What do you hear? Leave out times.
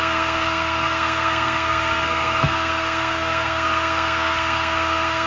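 Steady electrical hum and faint hiss of a recording's background noise, with a few constant tones.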